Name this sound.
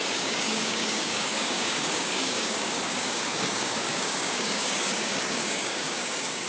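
rain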